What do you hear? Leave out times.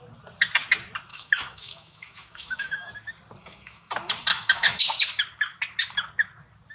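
Outdoor ambience of birds chirping over a steady high-pitched insect whine.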